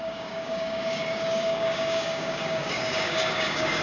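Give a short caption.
Airbus A320-251N on final approach with gear down, its CFM LEAP-1A turbofans growing louder as it comes in low overhead. Their whine holds steady.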